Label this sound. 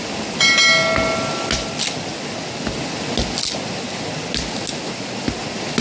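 wood splitting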